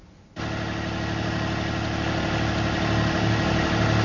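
A motorboat engine running steadily. It cuts in suddenly about half a second in after a brief hush.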